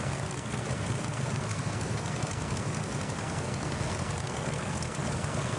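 Vintage piston aero engines, a Rolls-Royce Griffon V12 and a radial, running at steady speed on their display stands with propellers turning. The sound is a loud, even engine drone with a strong low rumble and a steady rush of air.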